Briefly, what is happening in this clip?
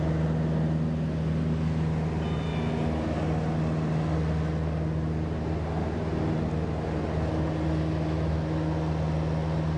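Cessna 172 Skyhawk's piston engine and propeller running at full power through the takeoff roll and climb-out, a steady loud drone heard from inside the cabin.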